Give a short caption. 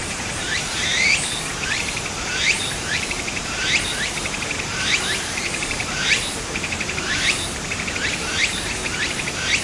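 Cicadas calling.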